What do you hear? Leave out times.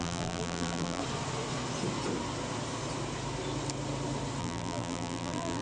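Tour tram's engine running with a steady low drone as it carries riders through the cave.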